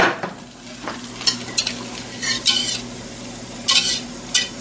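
Metal whisk beating eggs in a bowl, with sharp clicks and taps of the whisk against the bowl, one loud one just after the start and several more spaced through the rest. Beneath them, a faint sizzle from the hot frying pan with melted butter as the beaten eggs go in.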